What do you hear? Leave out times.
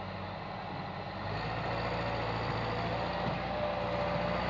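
Massey Ferguson 385 tractor's diesel engine working hard at full power, pulling a very heavily loaded sugarcane trolley, with a steady whine over the engine note.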